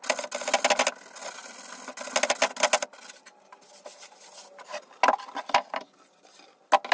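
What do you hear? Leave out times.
Wood being worked by hand with an abrasive tool: irregular rubbing strokes in spells with short pauses between, a few of them sharper and louder.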